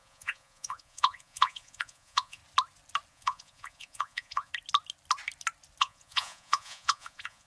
water dripping from a leaky faucet into a pan of water